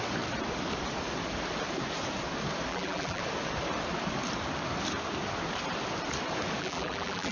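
Shallow rocky river running over riffles, a steady rushing hiss, with a scattered series of short sharp clicks through the second half.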